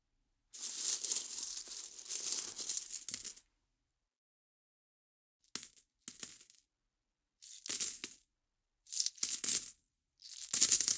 Playing and dropping Coins
Dropping small and large amounts of coins into a pile of coins.
dime, coin, money, coins, cents, dollar